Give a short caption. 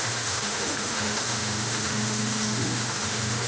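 Onions, ginger-garlic paste and whole spices sizzling in hot oil in a kadai as they are stirred and lightly roasted: a steady crackling hiss.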